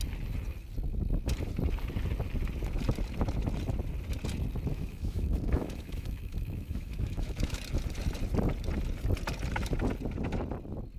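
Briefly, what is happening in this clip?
Downhill mountain bike rolling fast over a gravel trail: tyres crunching and the bike rattling over stones, with wind buffeting the microphone.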